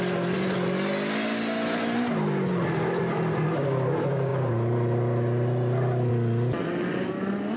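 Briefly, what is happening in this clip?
Nissan S13 drift cars in tandem: engines revving up and falling away, with tyres squealing and skidding.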